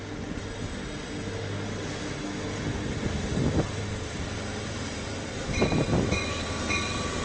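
Diesel locomotive running as it approaches and passes close below, its steady engine drone slowly growing louder. A couple of knocks come through, and a short run of high chirps is heard in the second half.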